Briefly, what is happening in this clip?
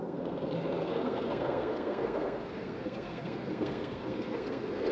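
Automatic car wash spraying water and foam onto the car, heard from inside the cabin.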